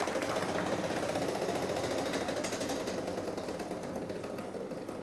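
Game-show prize wheel spinning, its pegs clicking rapidly against the pointer, the clicking getting gradually quieter.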